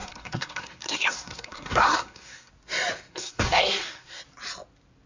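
A woman's voice in short wordless gasps and cries, about five bursts, dying away near the end.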